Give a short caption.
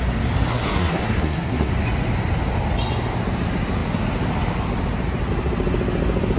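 Steady road traffic.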